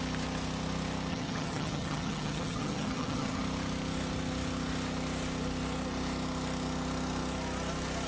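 A steady mechanical drone, like an engine idling, with a constant low hum that does not change.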